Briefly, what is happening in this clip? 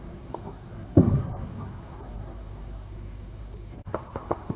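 Muffled gunfire.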